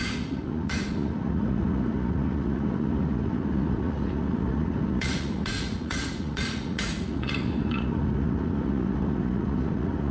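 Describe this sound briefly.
Hand hammer blows ringing on steel bar stock.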